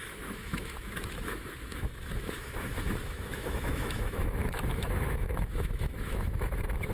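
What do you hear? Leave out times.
Wind rumbling on the microphone as a kiteboard planes fast over choppy water, with the hiss of spray and sharp knocks as the board slaps the chop.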